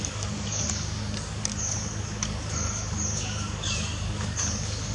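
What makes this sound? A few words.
monkey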